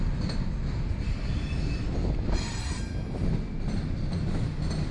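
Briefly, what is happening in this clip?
Double-stack intermodal freight train of container well cars rolling past close by: a steady rumble and clatter of steel wheels on the rails.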